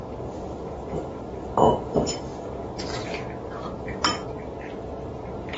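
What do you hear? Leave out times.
Light clinks and taps of a spoon against ceramic cat food bowls, a handful spread through, as wet cat food is served.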